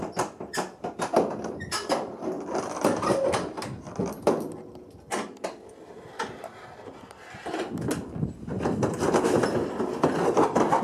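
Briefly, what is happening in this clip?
Metal livestock trailer clanking and rattling, with cattle hooves knocking on its floor as a cow jumps out.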